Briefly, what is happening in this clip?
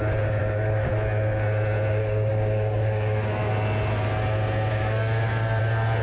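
Mini jet boat's motor running under way.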